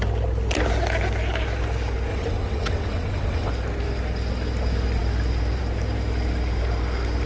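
Bass boat's bow-mounted electric trolling motor running with a steady low rumble and a faint hum, plus one sharp click about half a second in.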